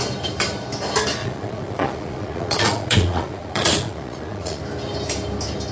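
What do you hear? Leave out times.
A metal spoon clinking and scraping against a metal pan as cashews and almonds are stirred while being dry-roasted.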